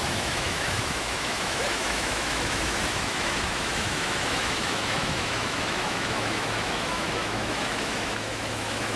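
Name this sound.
fountain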